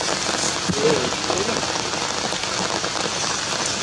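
Steady, even hiss, with a faint short pitched call about a second in and another near the end.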